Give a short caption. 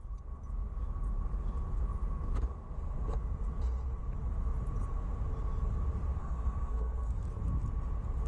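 The GMC Savana 3500 van's engine idling, a steady low rumble with a thin steady whine over it.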